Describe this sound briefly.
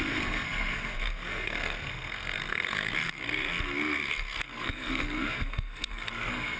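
Motocross dirt bike engine under hard riding, its revs climbing again and again and dropping back between gear changes, with a few brief dips in the sound.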